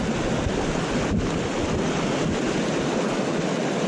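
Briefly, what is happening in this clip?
Shallow rocky stream rushing over stones in small rapids, a loud steady water noise, with wind buffeting the microphone in low thumps.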